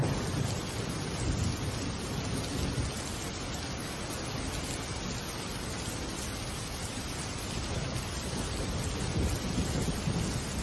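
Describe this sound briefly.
Steady rain with two rolls of thunder.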